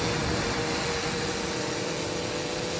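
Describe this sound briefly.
Wind buffeting the microphone over the steady hum of a quadcopter fishing drone's propellers.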